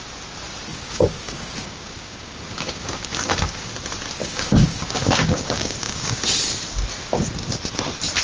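Kittens playing around a padded bag on a wooden floor: faint, scattered taps, scuffs and rustles, with one sharper thump about four and a half seconds in.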